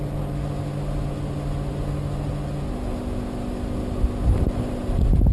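Steady low hum and hiss of a reef aquarium's running equipment. About four seconds in, a few low thumps and rumbles start and grow louder toward the end.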